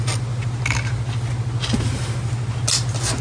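A clear plastic phone-case box being handled, giving a few short rubbing and scraping sounds and one sharper click a little over two and a half seconds in, over a steady low hum.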